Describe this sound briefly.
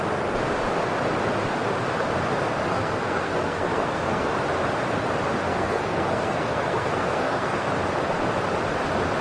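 Steady rushing of a shallow river riffle running over rocks.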